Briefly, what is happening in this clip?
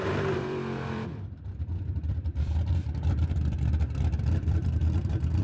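Drag race cars' engines at the starting line: revved up and down.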